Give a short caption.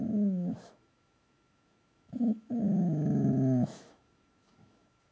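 Boxer dog vocalizing in its sleep while dreaming.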